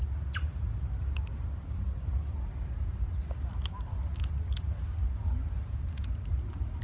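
A young macaque gives a short rising squeak and then a quick falling squeak near the start, followed by scattered sharp high clicks, over a steady low rumble.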